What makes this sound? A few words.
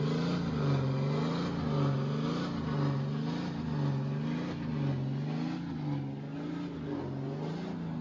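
pickup truck engine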